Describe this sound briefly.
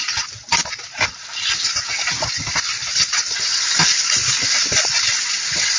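Pork strips and black fungus sizzling steadily in chilli bean sauce and rice wine in a non-stick wok on high heat.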